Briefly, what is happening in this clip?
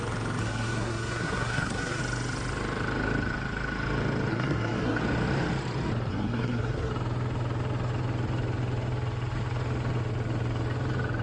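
Motorcycle taxi's engine running steadily under way, heard from inside its sidecar cab, with a constant low hum.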